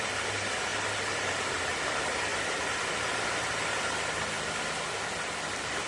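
Fountain jets spraying and splashing, a steady even rush of water with a faint low hum underneath.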